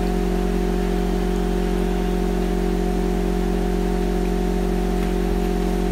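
Steady electrical hum: a low buzz with several fixed higher tones over it, and a couple of faint ticks about four and a half seconds in.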